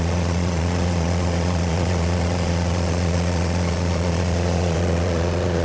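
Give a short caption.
Engine and propeller of a single-engine light airplane in cruise flight, heard from inside the cabin as a loud, steady, even drone.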